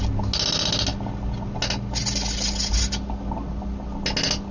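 A metal spoon stirring and scraping around a stainless steel pot of oatmeal mix, in short rapid rattling strokes: one about half a second in, softer scraping in the middle, and another near the end.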